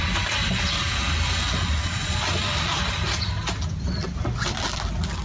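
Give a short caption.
Hands handling a taped cardboard box and its plastic wrapping: scattered faint clicks, ticks and rustles over a low, steady background rumble.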